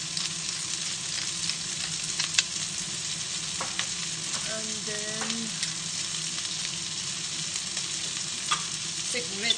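Chopped vegetables, green peppers among them, sizzling steadily as they fry in a nonstick wok, with a few sharp clicks and taps over the hiss.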